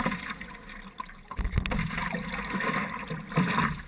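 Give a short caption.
Seawater sloshing and slapping against the nose of a board riding over small swell, swelling and fading irregularly, with scattered sharp splashes and knocks.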